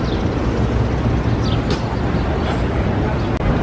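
Steady city street noise: a low traffic rumble with the general hubbub of passers-by on a busy sidewalk.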